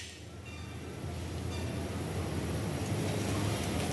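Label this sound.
socket wrench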